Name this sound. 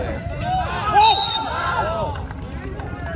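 crowd voices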